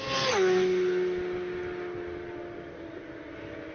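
Superbike passing flat out at close range: its engine note swells to a peak about half a second in and drops sharply in pitch as it goes by, then fades away down the road.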